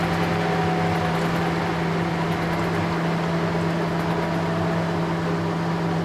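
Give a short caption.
Fisher & Paykel AquaSmart top-loading washing machine in its final spin.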